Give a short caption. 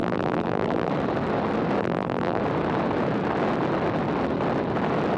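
Steady, loud rush of airflow on the microphone mixed with the engine noise of a Mooney M20C single-engine light aircraft in flight, descending on approach to land.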